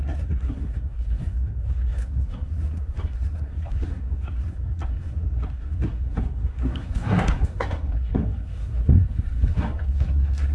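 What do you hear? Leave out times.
Scattered light clicks and rattles of small metal parts being handled as the throttle cable is fitted to an ATV carburetor, over a steady low hum.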